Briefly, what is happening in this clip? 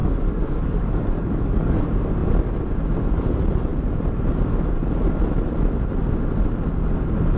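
Kawasaki Versys 650 parallel-twin engine running steadily at highway cruising speed, with a constant rush of wind on the helmet-mounted microphone.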